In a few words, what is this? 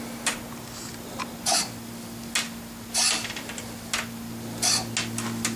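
fishing reel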